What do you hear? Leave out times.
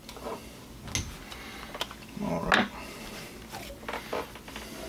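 Gloved hands handling a glass measuring cup of melted plastisol and a metal bait injector on a bench. There are a few knocks and clinks.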